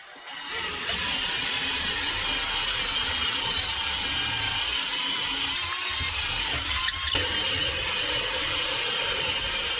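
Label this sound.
power tool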